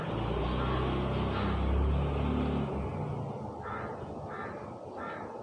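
A low rumble, like a vehicle going by, that swells to its loudest about two seconds in and dies away by three seconds. Then a bird caws four times in an even rhythm, about two-thirds of a second apart.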